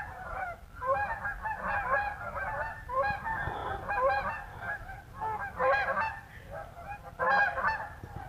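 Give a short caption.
A large flock of geese honking, many overlapping calls at once, as they fly out from a marsh.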